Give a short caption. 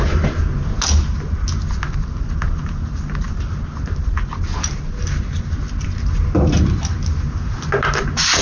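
Small metal clicks and knocks of a tire-inflator hose, gauge and valve cap being handled at a mower's front caster wheel.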